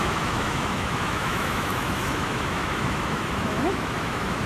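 Steady rushing noise of wind and water at the cooling pond, with no distinct events standing out.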